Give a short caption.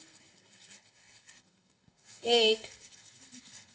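Felt-tip sketch pen rubbing and scribbling on paper as small circles are coloured in, a soft scratchy sound in the gaps between spoken numbers.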